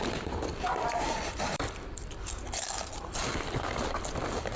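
Crunching of salted egg salmon-skin crisps being chewed, mixed with the crinkle of the foil-lined snack bag being handled, in short irregular crackles.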